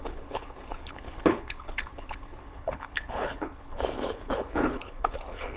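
A person eating chaoshou, Sichuan wontons in chili oil, with wet smacks, slurps and chewing. Frequent short mouth clicks, with louder noisy mouthfuls about a second in and again between two and a half and four and a half seconds in.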